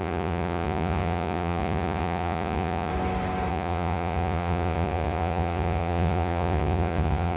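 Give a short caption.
Running noise inside the motor car of a JR Kyushu 415 series electric train at speed.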